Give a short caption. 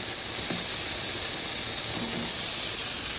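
Hot frying grease sizzling steadily and faintly in a pan.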